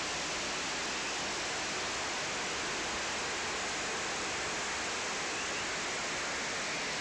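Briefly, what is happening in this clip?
Heavy hail mixed with rain pelting down, a loud, steady hiss of hailstones striking the ground, plants and surfaces.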